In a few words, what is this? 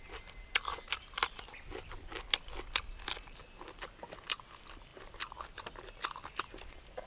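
eating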